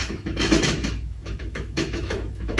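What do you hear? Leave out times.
Plastic filter sump (housing) of a carbon pre-filter being screwed back onto its head by hand: a run of irregular scraping and rubbing noises as the plastic threads and parts turn against each other.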